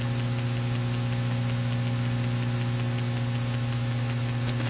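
Steady electrical mains hum in the recording, a low buzz with a stack of higher overtones over a faint hiss, heard plainly in a pause between spoken passages.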